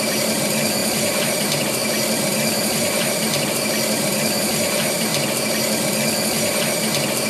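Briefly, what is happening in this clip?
Emergency eyewash station running, its water jets giving a steady, even rush of spraying water.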